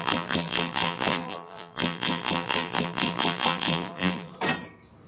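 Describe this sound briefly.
A hammer rapping quickly on a freshly stick-welded thin steel square tube joint, chipping the slag off the weld.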